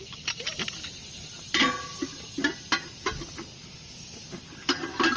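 Stainless steel coffee percolator being assembled: its metal parts clink and knock against the pot in a few short bursts, the loudest about one and a half seconds in and again near the end.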